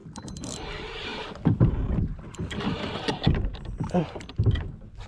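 Okuma Ceymar spinning reel being cranked to wind in a hooked fish, with repeated knocks along the way.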